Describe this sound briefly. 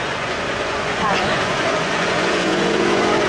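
A motorbike passes close by.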